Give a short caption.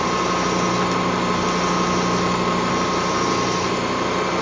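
Milling machine spindle running steadily, a low hum with a steady whine over it, while a twist drill is pecked into a deep hole in a metal block.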